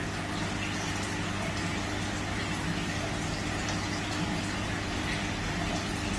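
Fish-tank pumps and aeration running: a steady low hum under a faint, even bubbling of water.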